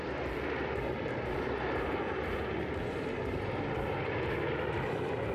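DJI Mini 2 quadcopter's propellers whirring steadily in flight, a loud even whirr without changes in pitch.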